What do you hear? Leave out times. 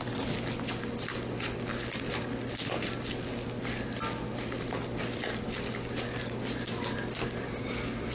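Fluffy slime made from glue and shaving cream being squeezed and kneaded by hand, giving an irregular scatter of small wet clicks and crackles.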